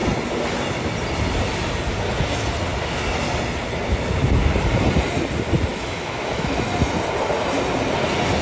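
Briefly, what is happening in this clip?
A Class 185 electric locomotive hauling an intermodal freight train approaches and passes.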